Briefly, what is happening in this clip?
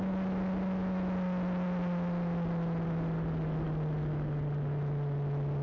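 Motorcycle engine running under way on the ride, its pitch rising and falling with the throttle.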